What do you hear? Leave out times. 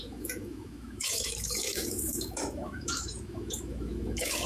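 Water poured into an aluminium pressure cooker of sautéed vegetables.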